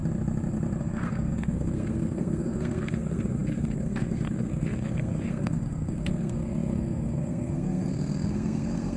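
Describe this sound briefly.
A small engine running steadily.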